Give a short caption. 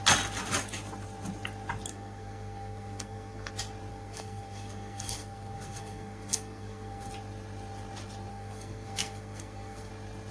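Hand-handling noises while rice-paper spring rolls are assembled on a kitchen counter.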